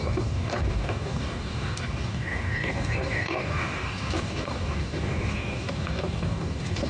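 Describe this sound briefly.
Beagle puppies scuffling on a chain-hung swing platform: scattered light taps and clicks of paws and claws and the platform's chains.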